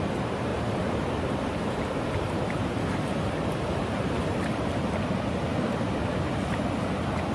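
Ocean surf washing in over a flat sandy beach: a steady rush of breaking waves.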